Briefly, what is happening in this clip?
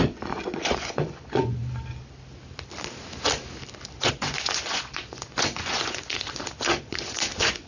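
Hands squeezing, kneading and pulling apart a mass of glossy slime mixed with foam clay and glitter: irregular sticky clicks, pops and crackles.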